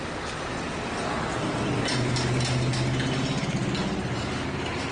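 Steady motor vehicle engine hum in the background, swelling louder about two seconds in and easing off near the end, with a few sharp clicks in the middle.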